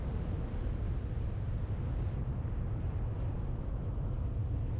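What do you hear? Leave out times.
Wind from the paraglider's airspeed rushing over the camera microphone: a steady low rumble with a hiss on top.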